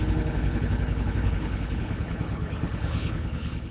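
An engine idling with a steady low, even pulse, fading out gradually toward the end.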